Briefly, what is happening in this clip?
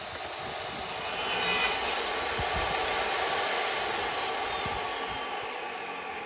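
Portable jobsite table saw running, ripping 2x10 lumber into 3/8-inch strips, with louder stretches as each piece is fed through the blade.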